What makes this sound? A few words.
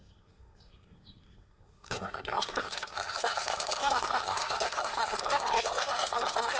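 water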